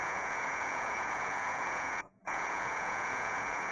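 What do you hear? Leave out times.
Spitfire Mk.IX cockpit noise in flight, its engine and the airflow heard through the pilot's headset intercom as a dense, steady rushing with a narrow radio sound.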